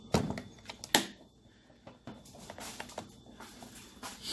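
Two sharp knocks about a second apart, with a few fainter clicks and a brief rustle near the end.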